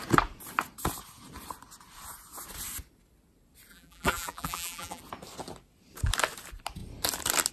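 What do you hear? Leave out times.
Paper leaflets and cardboard packaging rustling and scraping as they are lifted out of a box.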